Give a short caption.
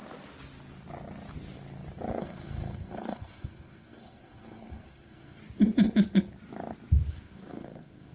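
American Shorthair kitten purring steadily while being stroked, close to the microphone. Several sudden knocks break in.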